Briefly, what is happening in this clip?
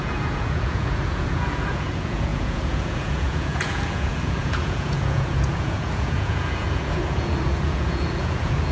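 Steady low vehicle rumble.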